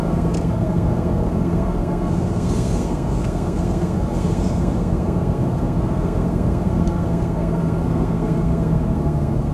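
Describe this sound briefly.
Car engine and tyre noise heard inside the cabin while climbing a paved mountain road.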